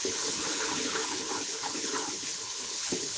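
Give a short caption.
Chopped onions sizzling in an aluminium pot with a steady hiss while a wooden spoon stirs them, scraping and knocking irregularly against the pot.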